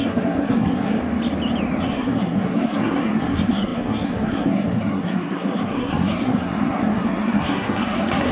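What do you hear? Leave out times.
Boeing Jetfoil's gas turbines and water jets making a steady drone that grows slightly louder as it closes in, with small birds chirping throughout.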